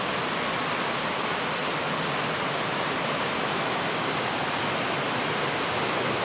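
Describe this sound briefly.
Fast-flowing mountain river rushing over stones, a steady hiss of water.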